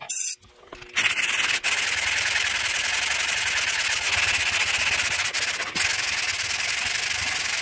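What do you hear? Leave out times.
Sandpaper rubbed by hand over a maple wood paddle.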